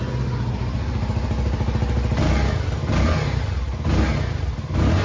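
Keeway K300N motorcycle engine, just started, idling and blipped on the throttle about four times in quick succession over the second half.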